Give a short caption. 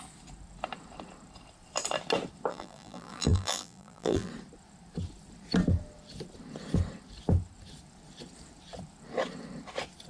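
Metal parts of a Bridgeport power feed and hand tools clinking and tapping as they are handled and fitted together, a series of separate clicks and knocks.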